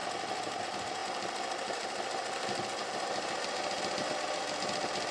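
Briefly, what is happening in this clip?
Singer 20U industrial zigzag sewing machine running steadily, sewing a narrow satin stitch.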